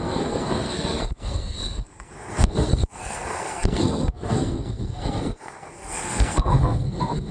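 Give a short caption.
Wind buffeting an action camera's microphone in uneven gusts, mixed with water rushing and splashing as a kiteboard cuts through choppy sea.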